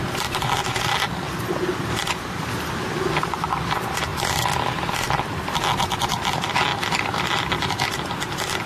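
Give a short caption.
Handling noise from a handheld camera carried along a city street: frequent clicks and rustles over a steady low rumble of street traffic.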